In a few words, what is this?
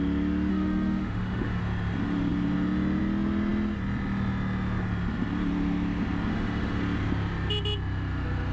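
motorcycle exhaust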